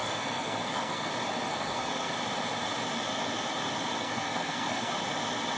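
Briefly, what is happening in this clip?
Handheld gas torch burning with a steady hiss as its blue flame heats an aluminium tube, bringing the tube to temperature so it can be press-formed into an intake runner.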